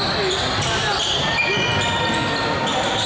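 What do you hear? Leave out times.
Basketball game in a gym: a crowd of voices talking and shouting, echoing in the hall, with a basketball bouncing on the hardwood court.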